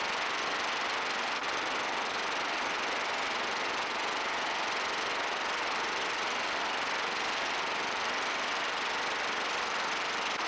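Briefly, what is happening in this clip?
Homemade belt-driven power hammer, a sledgehammer head on a spring-loaded arm, pounding red-hot rebar on a railroad-rail anvil in a fast, continuous run of blows, drawing it out into square bar stock.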